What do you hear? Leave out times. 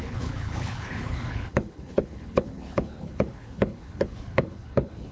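Cleaver chopping grilled meat on a wooden chopping board.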